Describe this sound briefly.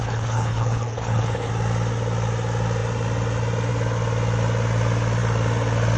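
Tractor diesel engine pulling a heavily loaded sugarcane trolley, running at a steady low drone that slowly grows louder as it approaches.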